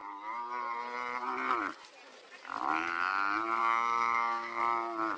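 African buffalo bellowing in distress under attack by lions: two long, drawn-out bellows, the second longer, each dropping in pitch as it ends.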